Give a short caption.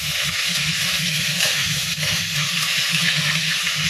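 Chicken legs frying in a pan of hot oil: a steady sizzling hiss with a low steady hum underneath.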